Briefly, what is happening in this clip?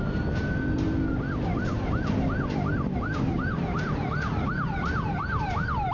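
Police car siren.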